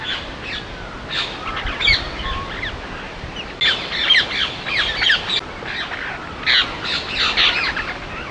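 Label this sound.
bird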